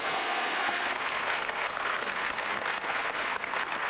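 Studio audience applauding, a steady clatter of many hands clapping.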